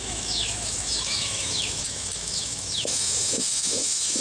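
Onion and tomato masala frying in a kadai, sizzling in hot oil while a ladle scrapes and stirs it, just after garam masala powder has gone in. The sizzle grows louder about three seconds in, with several ladle strokes against the pan.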